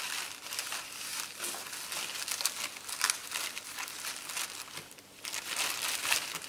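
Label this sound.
bubble wrap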